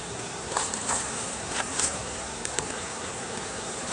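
Honeybees buzzing steadily over an opened hive, with a few short scrapes and clicks of a metal hive tool prying at frames glued down with propolis.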